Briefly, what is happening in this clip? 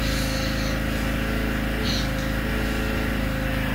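Steady low hum with a thin, faint steady tone above it, broken now and then by brief soft hisses.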